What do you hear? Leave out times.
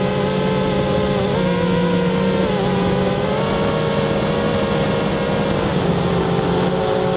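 Brushless motors and propellers of a Spedix Black Knight 210 racing quadcopter, heard from the onboard camera.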